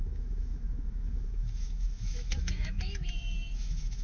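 Steady low rumble of a car's engine and road noise heard inside the cabin. About two and a half seconds in there are a few sharp clicks and a brief high-pitched voice.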